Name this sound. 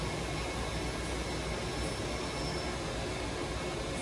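cotton candy machine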